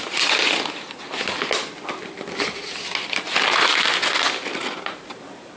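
Paper crinkling and rustling in several irregular bursts with small clicks, as a sheet of paper, an invoice, is picked up and handled.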